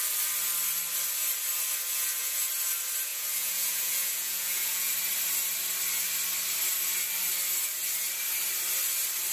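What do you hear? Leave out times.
Angle grinder in a 45-degree chamfering guide grinding along a tile edge, cutting a 45-degree bevel. It runs steadily under load, an even pitched hum over the grinding noise.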